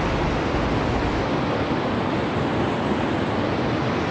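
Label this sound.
waterfall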